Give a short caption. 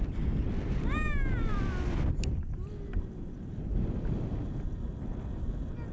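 Wind rushing over the microphone of a camera carried on a tandem paraglider in flight, a steady, loud rumble.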